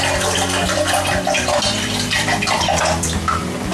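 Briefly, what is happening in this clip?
Hydrogen peroxide poured from a bottle into tall glasses already holding water, splashing and gurgling as it goes from one glass to the next.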